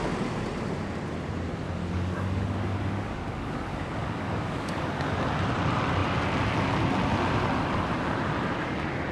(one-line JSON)
{"title": "Dublin, Valdivia, Los Ríos, Chili - LCQA AMB VALDIVIA RESIDENTIAL EVENING CAR PASSING DOGS BARK MS MKH MATRICED", "date": "2022-08-25 19:30:00", "description": "This is a recording of a street located in Valdivia during evening. I used Sennheiser MS microphones (MKH8050 MKH30) and a Sound Devices 633.", "latitude": "-39.84", "longitude": "-73.24", "altitude": "16", "timezone": "America/Santiago"}